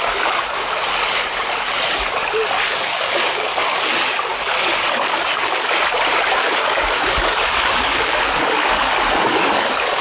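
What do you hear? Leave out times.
River water flowing and trickling steadily.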